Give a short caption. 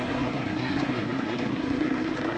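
KTM 500 EXC-F single-cylinder four-stroke enduro engine running at low, steady revs while the bike is ridden over a loose rocky trail.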